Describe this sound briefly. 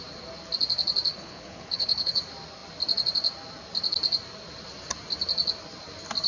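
An insect calling in a steady rhythm.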